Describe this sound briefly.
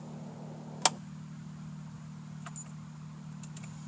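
Procharger-supercharged 363 cubic-inch Ford small-block V8 in a Fox Body Mustang: a few sharp clicks over a steady low hum.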